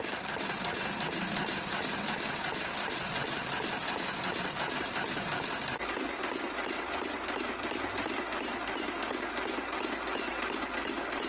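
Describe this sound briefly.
Nerf Mega Mastodon flywheel blaster firing in full auto.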